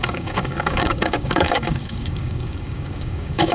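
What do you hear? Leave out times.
Plastic parts of a Ford Focus mk2 instrument cluster being handled and fitted back together on a bench: irregular sharp clicks, taps and light clatter.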